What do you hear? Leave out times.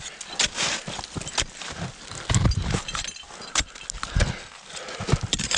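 Ice axes and crampons biting into snow and scraping on rock during a winter climb: irregular sharp clicks, knocks and metallic clinks.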